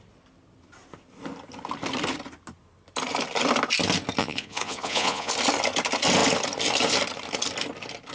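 Diecast metal toy cars clattering and clinking against each other and a plastic box as a hand rummages through the pile. After a single click and a short rattle, the clatter runs on without a break from about three seconds in.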